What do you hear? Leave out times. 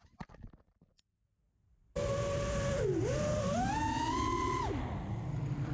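Brushless motors and propellers of a 5-inch FPV quadcopter (Armattan Velvet 2206 2300KV motors) whining, the pitch gliding up and down with the throttle.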